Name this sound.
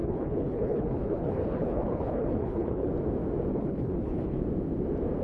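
ambient noise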